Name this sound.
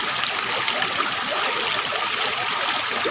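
stream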